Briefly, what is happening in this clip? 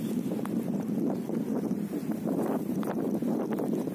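Wind buffeting a phone's microphone, a dense rumbling noise that rises and falls in gusts.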